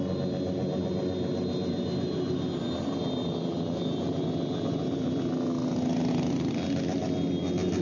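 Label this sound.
motorcycle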